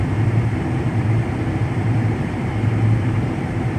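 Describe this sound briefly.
Jet airliner cabin noise on the ground with the engines at idle: a steady low hum with a slight regular throb, over a constant rushing hiss.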